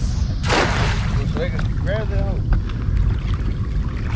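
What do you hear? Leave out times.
A cast net thrown over water: a quick swish as it leaves the hands.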